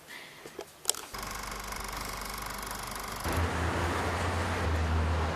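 A few faint clicks, then from about a second and a half in the steady low rumble of street traffic, which gets louder and deeper a little past midway.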